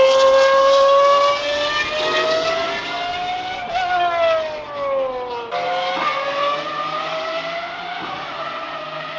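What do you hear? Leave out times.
Race cars' V12 engines at speed on track, the pitch climbing and dropping again and again through gear changes.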